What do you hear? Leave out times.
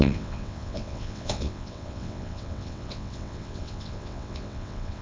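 Irregular small clicks and taps of a screwdriver and parts being handled while an LED outside light's housing is taken apart.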